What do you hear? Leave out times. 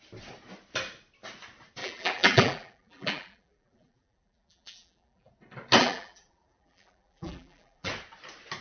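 Handling noises from hand tools and a plastic electric chainsaw: a series of separate knocks and clacks.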